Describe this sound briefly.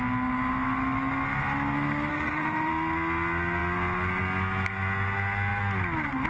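Motorcycle engine pulling at speed.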